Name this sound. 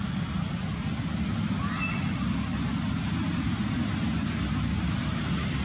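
background rumble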